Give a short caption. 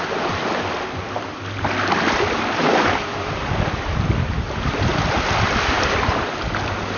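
Small waves washing onto a beach.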